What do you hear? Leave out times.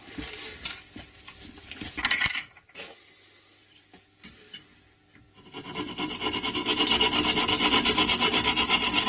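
Clanks and knocks of a steel hammer head being handled and clamped in a bench vise.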